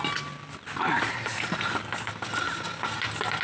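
Metal clinks and knocks of a steel pipe clamp and tools against a hand pump's iron riser pipe as the clamp is fitted, ending in a quick run of sharp taps near the end.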